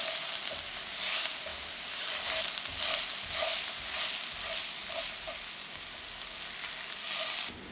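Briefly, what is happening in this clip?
Frying in coconut oil in a cast iron skillet, with arborio rice being stirred through the hot oil.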